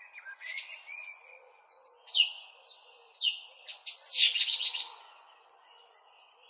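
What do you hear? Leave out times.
Birds chirping and singing in quick, high calls and trills.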